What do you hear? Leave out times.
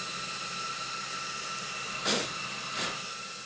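Electric ducted fan of an RC jet (JETFAN-130) running steadily at low power with a steady whine.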